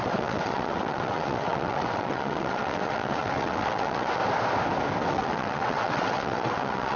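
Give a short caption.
Passenger coach of a diesel-hauled train running at speed: steady wheel-on-rail noise mixed with wind rushing over a microphone held at an open window. A faint steady high tone sits under the noise throughout.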